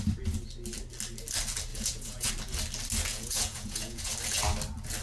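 Plastic-foil wrappers of trading card packs crinkling and tearing as they are ripped open: an irregular run of short crackles and rips.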